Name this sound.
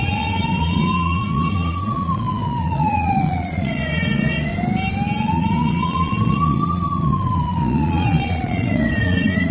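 siren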